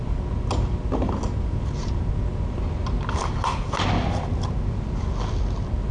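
A few sharp metal clicks and knocks from a winch and hand tools being handled on a workbench, the loudest two close together about three and a half seconds in, over a low steady hum.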